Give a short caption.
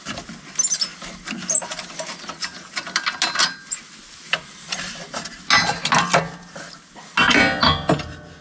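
Hands working on a tractor's battery bracket and its electrical connector: scattered light clicks and taps.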